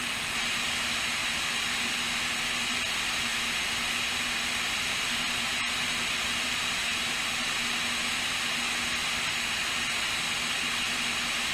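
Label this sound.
airplane engine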